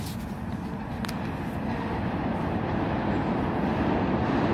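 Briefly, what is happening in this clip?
New York City subway train rolling into a station and slowing.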